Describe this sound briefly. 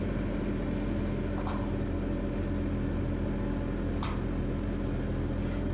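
Compact track loader's engine running at a steady speed as its boom attachment raises a steel rafter on a sling.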